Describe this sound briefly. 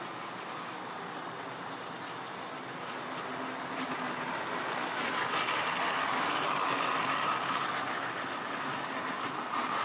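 Tri-ang model train passing on the track, its small electric motor humming and its wheels running on the rails.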